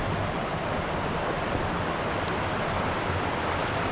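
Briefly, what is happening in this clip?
Shallow rocky stream running over small rapids: a steady, even rush of water.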